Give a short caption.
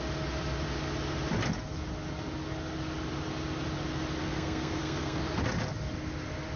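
Truck-mounted concrete boom pump pumping concrete: its engine and hydraulics run steadily.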